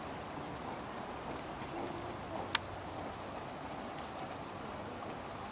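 Steady outdoor background noise among wet vegetation, with one short, sharp high-pitched chirp about halfway through.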